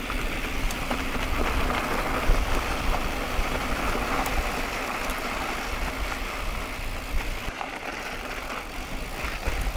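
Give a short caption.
Specialized Turbo Levo electric mountain bike rolling down a loose, rocky dirt road.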